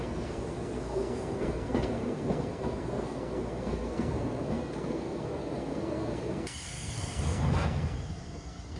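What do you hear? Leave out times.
A Nagano Electric Railway local electric train running, heard from inside the car: a steady rumble with wheel clicks over the rail joints.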